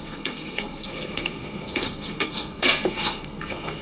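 Eating utensils clinking and scraping against a plate and a plastic food tray: a quick, irregular run of light clicks, with one sharper clink nearly three seconds in.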